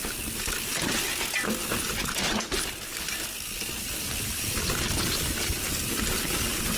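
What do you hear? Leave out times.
Mountain bike ridden down a rough dirt singletrack: tyres running over dirt and roots, the bike rattling and clicking over bumps, with a constant rushing noise that swells and dips.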